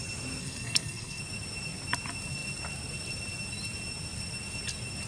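Steady, high-pitched insect trilling with a low background rumble, broken by a few sharp clicks about one, two and five seconds in.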